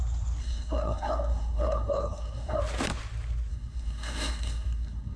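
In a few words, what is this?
dog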